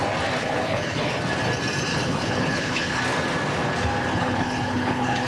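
Loud continuous rumbling, clattering mechanical noise with steady high squealing tones held throughout.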